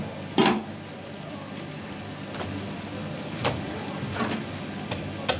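Cleaver work on a giant grouper on a thick wooden chopping block: two heavy knocks near the start, then scattered lighter knocks and taps as the fish is handled and cut, over a steady low hum.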